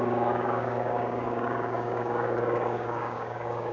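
Steady engine drone: a low hum with several steady tones above it, slightly louder at first and easing off toward the end.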